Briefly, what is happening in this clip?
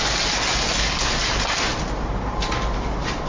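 Rustling and clicking handling noise as a power cable is picked up and untangled.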